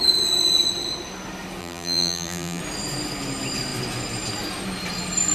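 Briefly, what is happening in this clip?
Old EMU suburban electric train running into the platform and braking, its wheels and brakes squealing high-pitched in several bouts.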